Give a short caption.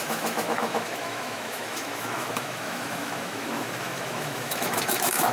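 Industrial sewing machine stitching leather in several short runs of rapid ticking, stopping and starting as the panel is guided.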